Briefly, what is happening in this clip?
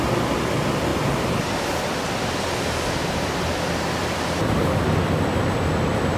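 Rows of high-pressure water jets spraying a new SUV in a factory water-leak test booth: a steady rushing hiss of water on the body and glass.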